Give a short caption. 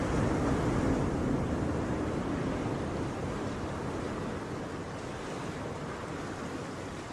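Ocean surf.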